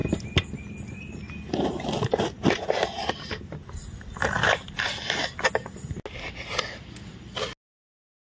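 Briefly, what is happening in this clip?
A knife cutting vegetables on a chopping board: irregular sharp knocks with short scraping strokes between them.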